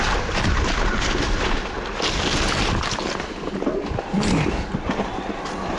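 Mountain bike riding down a narrow, wet forest singletrack: tyres rolling over dirt and wet leaves, with the bike rattling and knocking over bumps throughout. A brief vocal sound comes about four seconds in.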